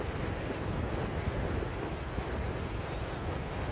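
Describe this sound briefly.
Steady wind rush and low rumble on the microphone of a camera travelling along the road in a moving vehicle.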